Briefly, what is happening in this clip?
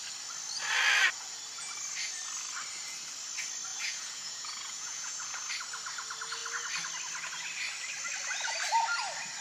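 Cockatoos calling.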